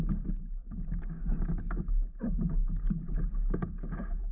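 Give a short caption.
Water splashing and slapping close up against a paddleboard, in short uneven strokes over a steady low rumble.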